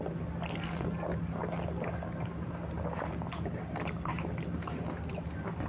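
A person eating rice, dal and greens by hand: chewing and lip smacking in many short irregular clicks, with fingers mixing the food on a steel plate. A steady low hum runs underneath.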